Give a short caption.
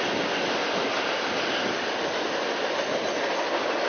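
Freight cars of a long CN train rolling past over a steel girder bridge: a steady, unbroken run of wheel and rail noise with no let-up.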